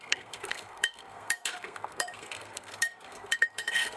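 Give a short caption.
Cooking pot on the stove.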